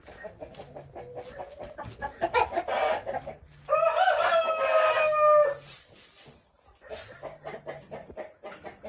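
A rooster crowing once, starting about two seconds in and ending with a long held, slightly falling note, among hens clucking softly and small clicks of the flock scratching and pecking in straw.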